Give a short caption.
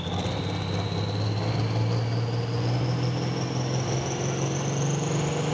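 Super Pro Farm pulling tractor's turbocharged diesel engine building revs at the line.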